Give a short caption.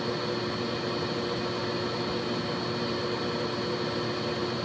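Aeon Mira 9 CO2 laser engraver running while it engraves: a steady whir with a low hum and a faint high whine as the head sweeps back and forth.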